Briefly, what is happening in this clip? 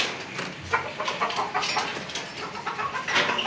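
Chickens clucking and calling from backyard coops, with scattered short clicks and knocks.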